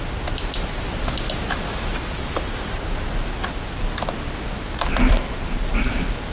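Scattered clicks of a computer mouse and keyboard, some in quick pairs, against quiet room tone.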